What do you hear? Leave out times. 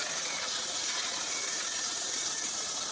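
Homemade bench circular saw ripping dry acacia wood.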